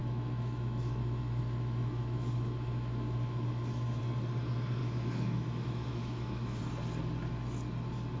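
A steady low mechanical hum runs throughout, with a few faint clicks and crackles of a balut's eggshell being peeled by hand.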